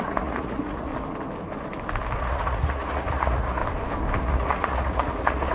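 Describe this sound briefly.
Wind rumbling on the microphone and rolling noise from an e-bike ridden along a trail, with a few faint ticks.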